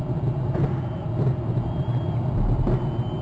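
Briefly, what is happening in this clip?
Bald eagle calling.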